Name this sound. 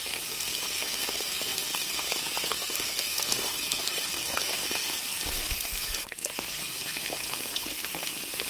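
water stream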